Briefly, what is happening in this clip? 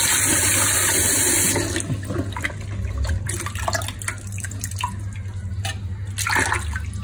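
Kitchen tap running into a steel bowl in the sink.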